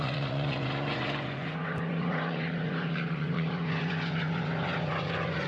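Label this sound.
aircraft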